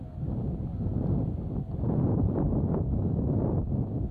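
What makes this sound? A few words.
wind noise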